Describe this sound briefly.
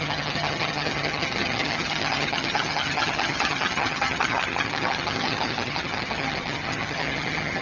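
Diesel engine running with a rapid, even chugging knock over a steady rumble.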